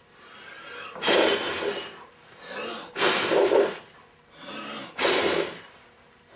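Three short puffs of air, about two seconds apart, blowing loose magnetic inspection powder off a cast iron cylinder head during a Magnaflux crack check.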